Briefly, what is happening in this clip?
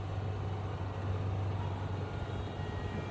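Kubota DC-60 combine harvester's diesel engine running steadily as the machine works.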